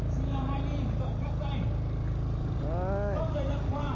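Motorbike engine running steadily at low speed, a continuous low drone heard from on the bike. A voice calls out briefly about three seconds in.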